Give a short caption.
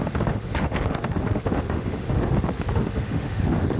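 Wind buffeting the microphone of a moving motorcycle in irregular gusts, over the low, steady hum of the motorcycle's engine.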